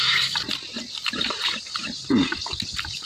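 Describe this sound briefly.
A person chewing and lip-smacking loudly with the mouth open while eating with his hands.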